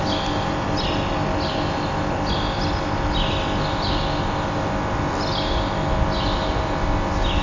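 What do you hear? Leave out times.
Small birds chirping.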